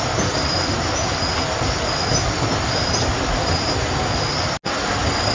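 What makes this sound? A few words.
insects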